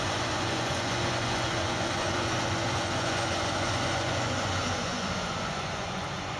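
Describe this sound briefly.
Claas Lexion combine harvester running close by, a dense steady machine whir over its engine note.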